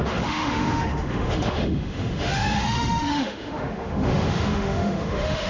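FPV quadcopter's four Hypetrain Blaster 2207 1800kv brushless motors with 5-inch Dalprop props whining, the pitch rising and falling in several throttle surges, with a brief dip about three and a half seconds in and a steadier whine near the end. Heard through the GoPro mounted on the drone.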